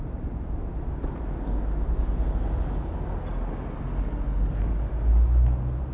Lithuania, Utena, in a yard
a yard between two buildings. passengers, street ambience, some sound installation above